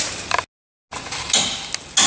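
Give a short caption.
Metal tools and steel parts clinking and clattering while a socket wrench on a long extension bar works the bolts off a Land Rover front axle swivel housing.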